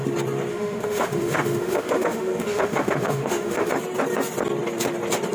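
Kitchen knife slicing ginger on a plastic cutting board: a run of sharp, irregular taps of the blade hitting the board, a few each second, starting about half a second in. A steady low hum sits underneath.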